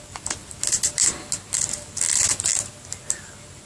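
Lipstick being handled and applied to the lips: a string of small clicks and short noisy sounds over about three seconds, busiest a little past the middle, then stopping.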